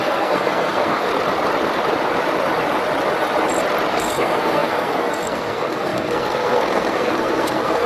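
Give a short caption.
Metal-turning lathe running under power, turning a metal bar held in its chuck: a steady mechanical drone from the spindle and gearbox with a steady tone running through it.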